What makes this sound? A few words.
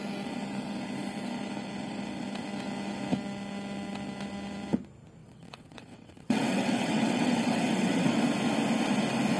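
radio static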